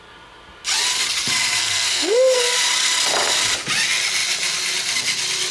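LEGO Mindstorms robot's small electric motors running through their plastic gears, starting a little over half a second in, with a faint steady whine and a few knocks. About two and a half seconds in there is a short rising tone.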